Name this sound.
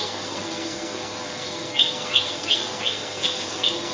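bird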